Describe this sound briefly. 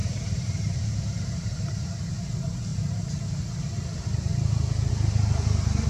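A steady low outdoor rumble that swells and fades, with a faint high hiss above it.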